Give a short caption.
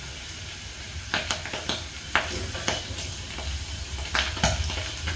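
Steel spoon clinking and scraping against a stainless steel pan, a dozen or so sharp knocks at irregular intervals, as fried paneer cubes are lifted out of hot butter and oil. Under it the oil sizzles faintly.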